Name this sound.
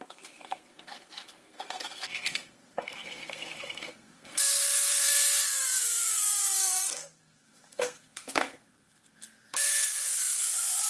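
angle grinder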